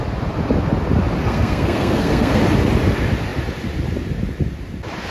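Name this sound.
ocean waves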